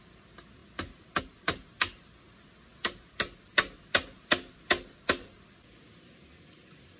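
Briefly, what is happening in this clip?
Sharp knocks of a tool striking bamboo poles while a frame is built.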